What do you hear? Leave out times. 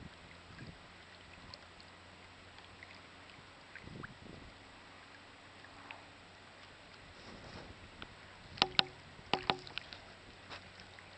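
Low steady hum of a boat idling on the water, with soft splashing and lapping. A short cluster of sharp knocks.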